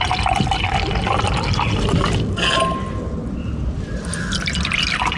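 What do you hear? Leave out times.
Carbonated apple lemonade poured from a glass jug into a glass tumbler, splashing and fizzing as it fills.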